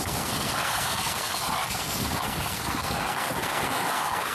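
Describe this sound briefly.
Skis hissing and scraping over groomed snow, swelling and fading with each turn, with wind rushing over the microphone.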